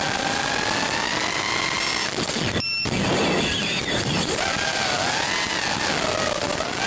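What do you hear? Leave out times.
5-inch FPV quadcopter's 2205 2300kv brushless motors and props whining in flight.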